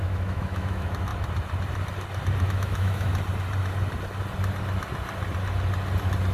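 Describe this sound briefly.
Kubota DC-70 rice combine harvester's diesel engine running steadily as it cuts and threshes flattened (lodged) rice: a constant low engine hum with a hiss of machinery above it.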